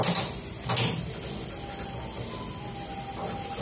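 Three sharp metallic clicks, about a quarter second in, about a second in and near the end, from the roll-gap adjustment of a Yanmar RHS40DL rice husker being set by hand, with the husker not running. The gap is being closed from too wide to about the width of one rice grain. A steady, evenly pulsing high insect trill runs underneath.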